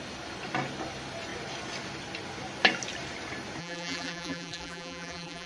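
Wooden spoon stirring milk in a metal pot: faint liquid swishing with two light knocks of the spoon against the pot, the sharper one about two and a half seconds in.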